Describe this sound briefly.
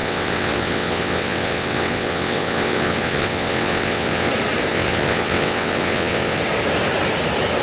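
River water rushing steadily as it flows rough and winding past a reed bed.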